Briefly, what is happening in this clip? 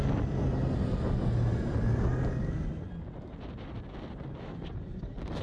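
Snowmobile engine running under way, with wind buffeting the microphone.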